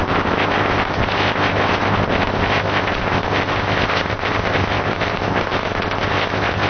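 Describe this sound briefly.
Steady, loud wind rush over the onboard camera of a Talon FPV fixed-wing plane in cruising flight.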